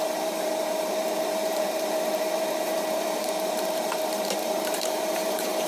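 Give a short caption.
Metal spatula stirring and scraping rice in a clay pot: scattered light clicks and scrapes.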